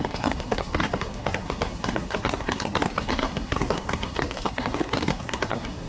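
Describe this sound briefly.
Rain on a clear plastic umbrella held just overhead: a dense, uneven crackle of drops tapping the canopy.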